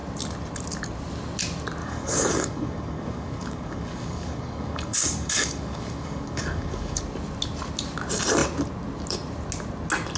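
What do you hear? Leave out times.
Close-miked eating sounds of braised fish tail: scattered wet mouth clicks and smacks of chewing.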